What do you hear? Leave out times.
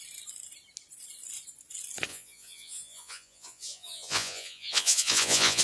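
Mostly faint.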